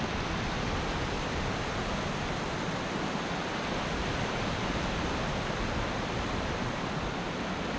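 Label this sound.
stream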